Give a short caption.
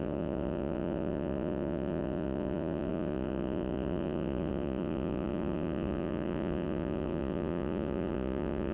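A motorcycle engine runs at a steady riding speed, heard from the rider's seat.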